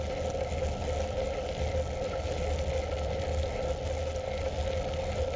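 Riding noise of a bicycle on a gravel path: tyres rolling and wind rushing over the handlebar-mounted camera's microphone, with a steady hum underneath.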